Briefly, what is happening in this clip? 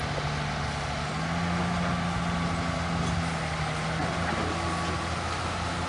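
Caterpillar hydraulic excavator's diesel engine running under load as it drags a steel dredging barge.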